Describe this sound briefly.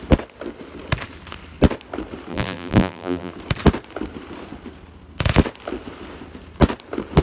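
Consumer firework cake firing.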